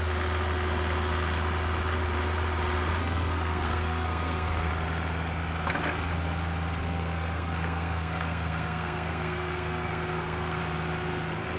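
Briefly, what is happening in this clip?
Cat 304C CR mini excavator's diesel engine running steadily under digging.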